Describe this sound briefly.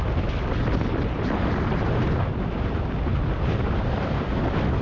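Wind buffeting the microphone: a loud, steady rumbling roar with irregular gusts.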